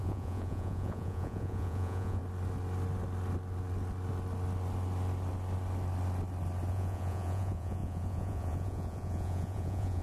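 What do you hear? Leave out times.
Long-tail boat engine running steadily at speed, a loud, unbroken deep drone, with water rushing along the hull.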